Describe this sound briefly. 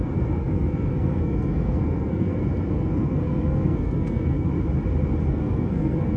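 Jet airliner cabin noise at a window seat beside the wing engine: a loud, steady drone of engine and airflow.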